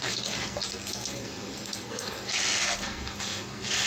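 Hands squeezing and rubbing a thick spice-paste marinade into raw chicken in a plastic bowl: wet, sticky squelches and small clicks, with two longer swishes a little past the middle and near the end. A faint steady hum runs underneath.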